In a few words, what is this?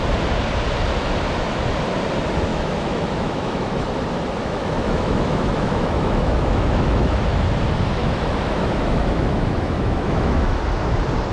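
ocean surf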